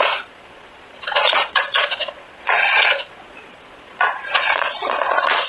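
Endoscope camera's magnet-tipped probe scraping and clicking against the inside of a sink drain pipe, in irregular bursts of rattling with a couple of sharp clicks. It is heard through the endoscope's own small microphone, which makes it thin and muffled.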